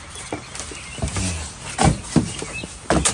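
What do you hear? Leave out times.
Cardboard and plastic packaging being handled: rustling with several short knocks and scrapes while a small boxed battery is dug out of a shipping carton.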